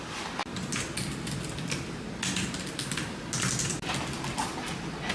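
Irregular light clicks and taps, a few to several a second, with no steady rhythm.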